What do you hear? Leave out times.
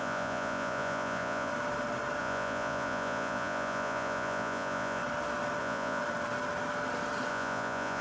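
Leister Hotwind System hot-air blower running steadily, heating up at 24% power: the rush of its fan with a steady whine over it.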